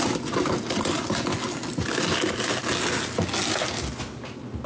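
Plastic wrapping on a cardboard trading-card box crinkling as it is torn open and crumpled by hand, in a run of quick irregular crackles.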